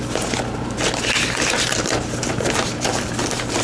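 Sheets of letter paper rustling and crinkling as they are handled and unfolded, in a run of short crackly rustles starting about a second in.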